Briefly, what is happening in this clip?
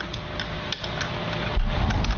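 An Allen wrench torquing a large screw down into a crossbow crank cocking assembly: irregular small metal clicks, knocks and scrapes as the wrench is turned and the stock is handled.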